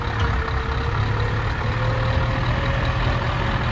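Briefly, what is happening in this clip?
Scania articulated lorry's diesel engine running with a steady low rumble as the truck pulls slowly across grass.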